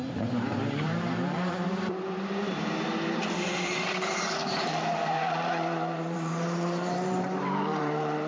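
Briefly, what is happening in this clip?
R5 rally cars' turbocharged four-cylinder engines revving hard, the pitch repeatedly climbing and dropping with gear changes and lifts. There are several bursts of tyre squeal as the cars slide through tight corners.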